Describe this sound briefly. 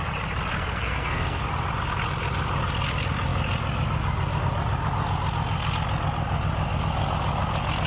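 Class 31 diesel locomotive's English Electric V12 engine running under power as it approaches and passes, its exhaust smoking.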